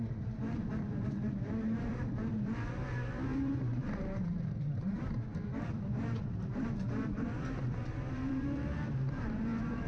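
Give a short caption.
Honda Civic Type R rally car's four-cylinder engine heard from inside the cabin at stage pace, its note repeatedly climbing as it is revved hard and dropping back on gear changes and lifts, over steady road and tyre noise.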